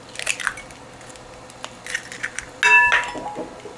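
Eggs being cracked with a fork over a glass bowl: a few light taps and shell crackles, and just under three seconds in one sharp metallic clink that rings briefly, followed by softer crackling as the shell is pulled apart.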